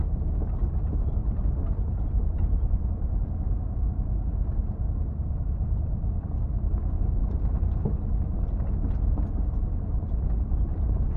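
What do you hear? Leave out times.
1977 Jeep Cherokee running slowly along a rough dirt track, heard from inside the cab: a steady low engine and drivetrain rumble with scattered clicks and knocks.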